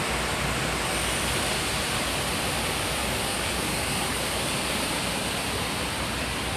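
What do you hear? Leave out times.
Stream water rushing over rocks: a steady, even rush with no breaks.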